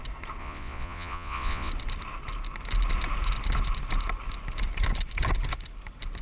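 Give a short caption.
Mountain bike riding down a dirt singletrack, recorded on a GoPro Hero HD: steady tyre and frame noise over a low wind rumble on the microphone.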